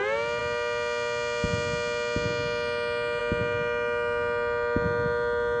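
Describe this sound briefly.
Rotating multi-tone siren (the 'Hurricane') sounding the attack signal.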